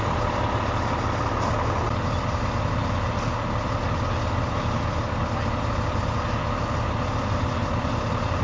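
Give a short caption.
A vehicle engine idling steadily, a constant low rumble with a hum that does not change.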